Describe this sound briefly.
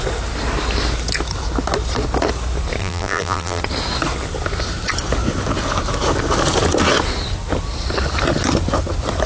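Close-up mouth sounds of someone biting and chewing a breakfast of eggs and turkey bacon, with many scattered short clicks and ticks, over a steady low hum.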